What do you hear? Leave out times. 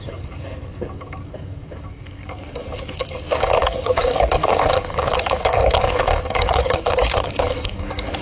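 Movement noise from a player advancing.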